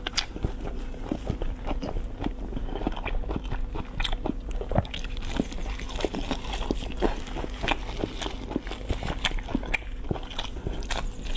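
A person biting and chewing braised meat close on a lapel microphone: a dense run of wet smacks and sharp mouth clicks.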